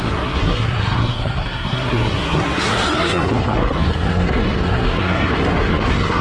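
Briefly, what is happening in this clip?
Wind buffeting the microphone over a steady low rumble from a Yamaha NMax scooter on the move.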